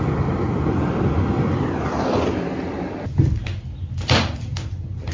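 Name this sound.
wood fire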